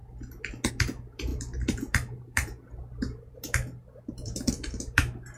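Typing on a computer keyboard: a run of irregular key clicks, with a sharper click right at the start.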